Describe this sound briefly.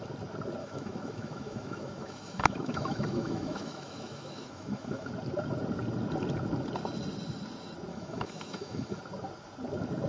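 Scuba diver's regulator breathing underwater.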